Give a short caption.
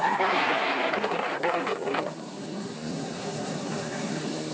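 Outboard motor of a small open boat running steadily at speed, a constant droning tone. Wind buffets the microphone in several gusts over it.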